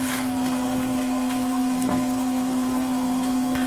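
Steady electrical hum, with one faint click of a small push button about two seconds in as the finished dot matrix clock kit's menu is stepped through.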